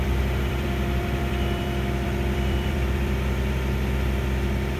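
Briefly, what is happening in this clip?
John Deere compact utility tractor's diesel engine running steadily as it drives away, slowly growing fainter.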